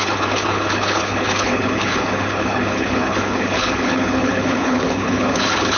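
Mini lathe running at about 300 RPM with a trepanning tool cutting a ring groove into the face of an aluminium block: a steady motor hum under the hiss and scrape of the cut. The tool, not ground deep enough, is rubbing on the inner wall of the groove.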